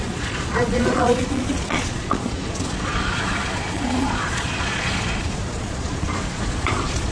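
A metal spoon stirring thick taro-leaf (kochu shak) mash in a frying pan over the heat, with a low sizzle. The spoon knocks sharply against the pan twice, close together, about one and a half seconds in, and once more near the end.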